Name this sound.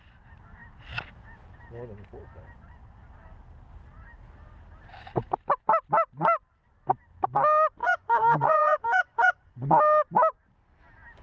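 goose call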